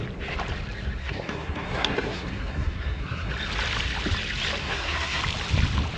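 Hooked bass splashing at the water's surface as it is reeled in to the boat, the splashing growing louder about halfway through, over a low wind rumble on the microphone.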